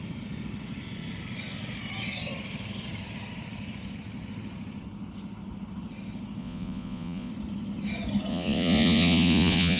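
A motor vehicle passes close by: its engine noise builds over a couple of seconds to a loud peak near the end, then fades. Under it runs a steady low hum, and two sharp clicks come after.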